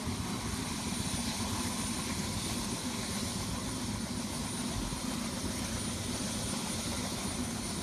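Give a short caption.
Medical helicopter's turbine engine and main rotor running steadily on the ground ahead of lift-off, with a thin, high, steady turbine whine over the rotor noise.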